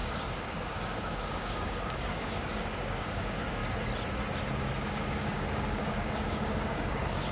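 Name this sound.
semi-truck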